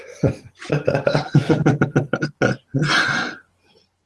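A man's voice comes over a webinar call line, muffled and choppy, with no words clearly made out. About three seconds in there is a short burst of breathy hiss.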